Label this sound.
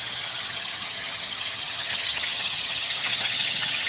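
frying fish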